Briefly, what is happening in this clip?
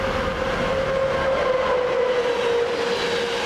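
Electric-hauled trains passing close by on the main line: first a red DB electric locomotive pulling a car-carrier freight train.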